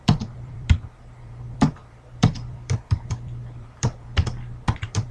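Computer keyboard keystrokes: single keys tapped about half a second to a second apart, then quicker typing over the last second and a half. A faint steady low hum runs underneath.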